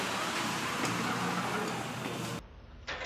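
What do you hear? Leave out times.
Steady street traffic noise.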